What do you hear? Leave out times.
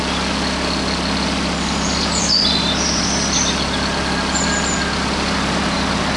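Outboard motor of a small cabin cruiser running steadily under way, a low even drone.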